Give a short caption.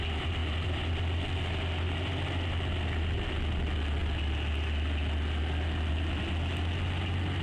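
Heavy diesel engines of an O&K RH120-C hydraulic face shovel and Caterpillar haul trucks running together.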